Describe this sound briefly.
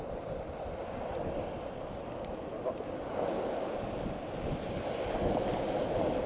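Surf washing on the shore in slow swells, with wind on the microphone and a few light clicks.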